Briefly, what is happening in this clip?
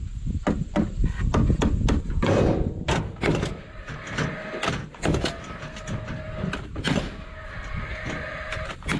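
Scrap wood blocks being fitted and fastened between wooden roof purlins as soffit backing.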